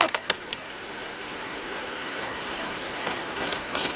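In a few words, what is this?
wood handling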